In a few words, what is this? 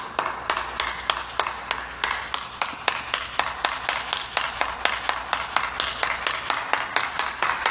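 hand clapping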